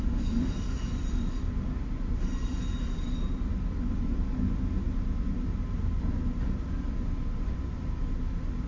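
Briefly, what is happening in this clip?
Diesel railcar running and slowing to a stop, heard from inside: a steady low rumble of engine and wheels.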